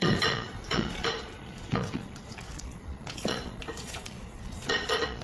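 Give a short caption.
A mixing utensil knocking and clinking against the bowl as cake batter is stirred: irregular short knocks with a brief ring, some in quick pairs.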